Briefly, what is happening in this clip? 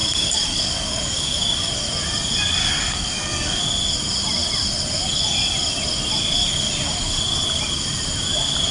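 Insects chirring steadily in the background, a high, evenly pulsing trill.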